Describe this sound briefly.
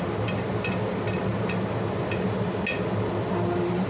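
Kitchen clatter.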